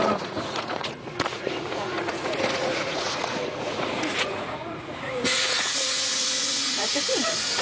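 Rustling and clicking as a book bag is handled close to the microphone. About five and a half seconds in, a sudden steady hiss of the school bus's air brakes releasing lasts about three seconds, then cuts off.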